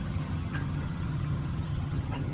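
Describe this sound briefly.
Excavator's diesel engine running steadily, its pitch shifting a little as the hydraulics are worked from the controls.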